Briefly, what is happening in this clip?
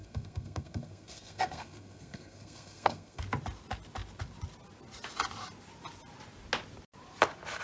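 Hands patting and pressing a filled pide dough flat on a ridged wooden board: many faint, soft taps and thumps over a low hum.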